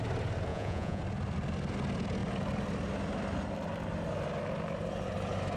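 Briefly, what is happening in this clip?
AH-64D Apache Longbow attack helicopter flying a display pass: the steady beat of its main rotor with the whine of its twin turboshaft engines.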